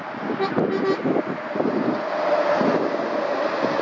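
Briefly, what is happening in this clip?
Road traffic passing on a wet road, tyre and engine noise.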